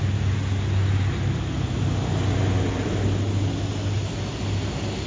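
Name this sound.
engine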